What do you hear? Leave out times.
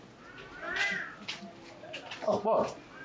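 A cat meowing repeatedly, about four short meows that rise and fall in pitch.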